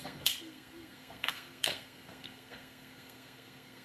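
Hard plastic Lego Bionicle pieces clicking as they are pressed and snapped together by hand: three sharp clicks in the first two seconds, the loudest about half a second in. After that only a faint steady hum remains.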